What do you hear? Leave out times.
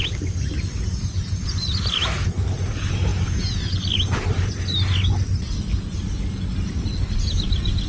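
Outdoor swamp ambience.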